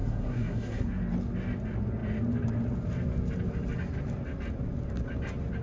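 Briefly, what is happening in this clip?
Vehicle running with a steady low rumble.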